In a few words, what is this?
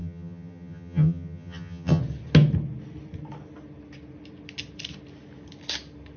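impact driver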